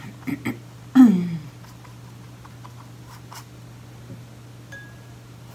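A short wordless voice sound, falling in pitch and lasting about half a second, with two brief sounds just before it. Faint light ticks of a wet paintbrush working on canvas follow.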